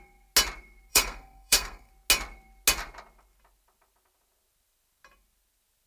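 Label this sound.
hammer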